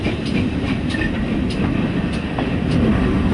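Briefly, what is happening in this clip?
Steam-hauled train on the move, heard from a carriage window right behind the locomotive: a quick, steady run of beats over a continuous rumble.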